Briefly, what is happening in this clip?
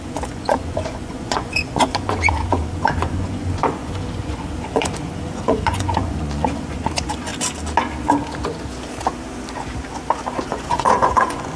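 Cordless ratchet running, backing out the bolts of the turbo inlet bracket.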